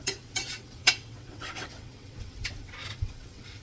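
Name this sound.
spatula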